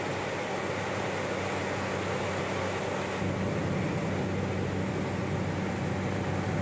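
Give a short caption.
GE H80 turboprop engine and propeller of a DHC-3 Otter running steadily, heard from inside the cockpit: a loud, even drone with a low propeller hum under it, shifting slightly a few times.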